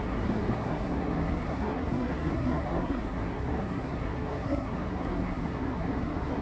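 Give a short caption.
Running noise heard inside a JR West 225 series 0-bandai electric train at speed: a steady rumble of wheels on rail, with a faint steady tone above it.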